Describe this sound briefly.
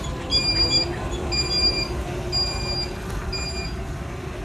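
Shopping cart rolling across a hard store floor, a steady low rumble and rattle.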